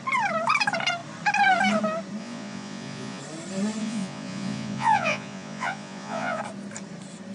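An animal's short, high calls, four in all, each falling in pitch, with a faint low hum beneath.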